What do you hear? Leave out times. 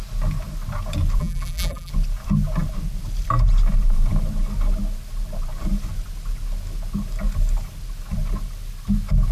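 A boat on the water: a loud, uneven low rumble runs throughout under a faint steady hum, with scattered knocks.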